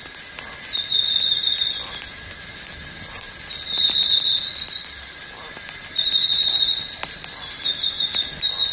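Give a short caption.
Rainforest insects droning steadily in high, even tones.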